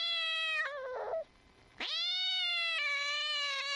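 A cat meowing: two long, drawn-out meows, the first falling in pitch at its end, the second longer one starting about two seconds in.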